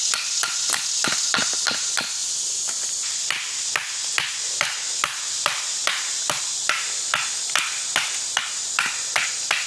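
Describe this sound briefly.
Batoning.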